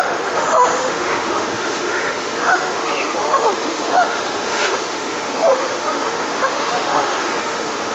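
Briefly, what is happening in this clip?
Canada geese honking on and off, a dozen or so short calls scattered through the flock.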